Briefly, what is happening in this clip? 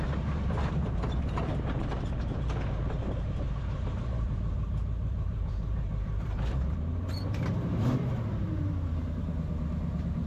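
4x4 wrecker's engine running under load as it tows a buggy on its hook, the note climbing slowly.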